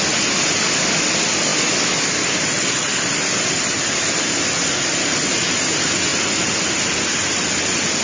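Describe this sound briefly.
Small waterfall pouring over a rock ledge into a foaming plunge pool: a loud, steady rush of falling water.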